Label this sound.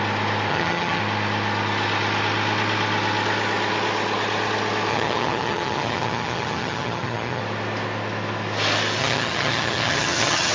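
tractor engine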